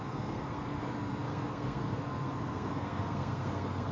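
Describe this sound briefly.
Steady road and engine noise of a car driving at highway speed, heard from inside the cabin.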